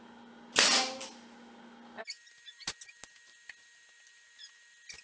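Pneumatic brad nailer firing a single nail into the plywood box with one loud, sharp crack about a second in. Faint scattered clicks and taps follow.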